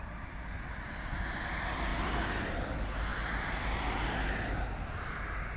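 A car driving past on the road, its tyre and engine noise swelling over the first two seconds, loudest around the middle, then fading away, over a steady low rumble.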